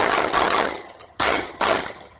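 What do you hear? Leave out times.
Shot-timer start beep.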